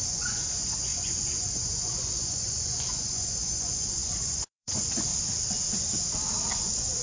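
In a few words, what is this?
insects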